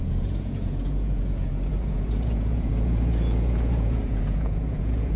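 Steady low rumble of a vehicle's engine and road noise, heard from inside the moving vehicle.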